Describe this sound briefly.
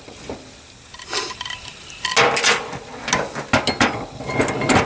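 Steel parts of a Log Ox log-handling tool clanking and clinking as it is handled and its pieces fitted together: an irregular run of metal knocks and rattles.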